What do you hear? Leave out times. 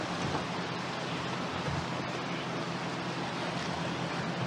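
Steady rushing noise of wind and choppy water on an old hand-held Video 8 camcorder's built-in microphone, with gusty low buffeting and a faint steady low hum underneath.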